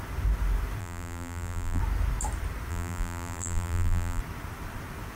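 Three faint computer mouse clicks, irregularly spaced, over a low background rumble.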